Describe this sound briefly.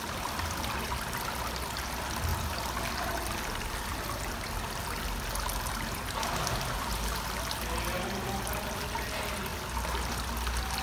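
Steady splashing and sloshing of pool water as children kick their way across a swimming pool on foam noodles.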